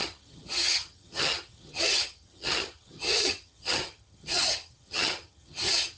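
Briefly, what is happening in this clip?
A person breathing fast and forcefully through the nose during a kundalini yoga breathing exercise.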